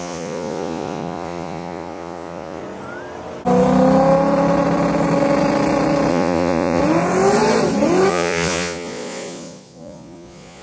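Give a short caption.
Race car engines at a drag strip.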